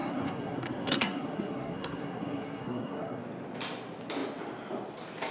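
A hotel room door's keycard lock releasing with a sharp click and a short ringing tail as the card is tapped. This is followed by a few lighter clicks and knocks of the handle, latch and door as it is opened, over steady background noise.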